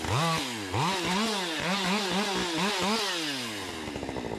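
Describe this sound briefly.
Husqvarna 550 XP Mark II two-stroke chainsaw settling to idle.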